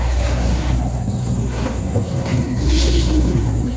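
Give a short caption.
Wind rushing and gusting over the microphone.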